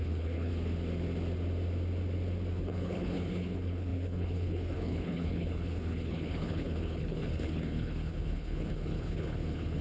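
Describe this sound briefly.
Cockpit sound of a 1969 Citabria 7ECA's 115 hp engine and propeller in flight, a loud, steady drone whose pitch shifts slightly a few times as power and airspeed change through aerobatic manoeuvres, with rushing air noise behind it.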